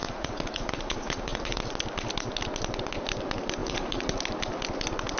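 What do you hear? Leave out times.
Sleet (ice pellets) falling on icy ground and the camera, a dense, irregular patter of tiny clicks.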